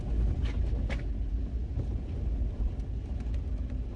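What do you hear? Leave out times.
Car interior noise while driving slowly over an unpaved sandy road: a steady low rumble of engine and tyres.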